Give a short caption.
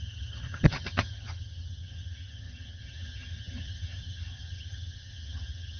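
Steady background chirring of insects.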